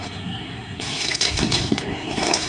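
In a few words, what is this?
footsteps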